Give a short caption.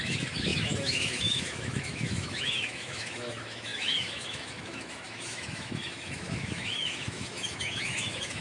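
A flock of caged budgerigars chattering, with many short overlapping chirps.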